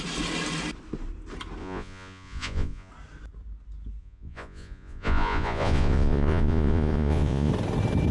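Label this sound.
bus engine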